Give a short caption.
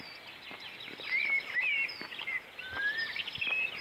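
Many songbirds singing at once, a dense overlapping mix of high chirps, trills and whistles, with a few soft low thumps.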